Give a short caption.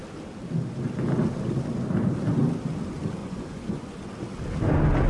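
Thunderstorm ambience.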